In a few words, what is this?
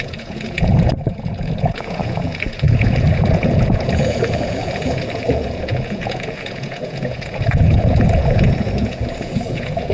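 scuba bubbles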